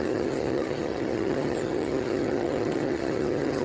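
Steady cabin noise of a jet airliner in flight, heard from a window seat: turbofan engine and airflow noise, an even rush with a deep hum.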